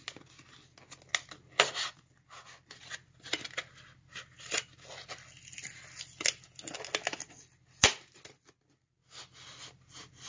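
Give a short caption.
Cardboard packaging being handled: a box slid out of its sleeve and its flaps opened, making a string of short scrapes, rustles and taps.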